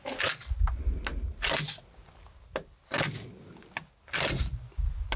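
A Glock pistol bashed repeatedly against a dead, splintered tree trunk: four hard knocks roughly a second and a half apart, with lighter knocks between.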